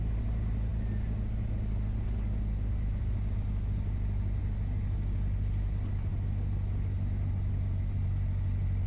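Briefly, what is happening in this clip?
Motor vehicle engine running steadily, heard from inside the passenger cabin while riding: a loud, even low drone.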